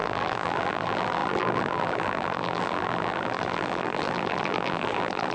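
Steady outdoor city ambience: a constant distant hum of traffic and industry, with birds chirping. A brief sharp sound, the loudest moment, stands out about one and a half seconds in.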